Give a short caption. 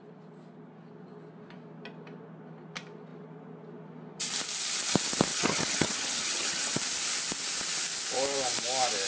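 A few light clicks.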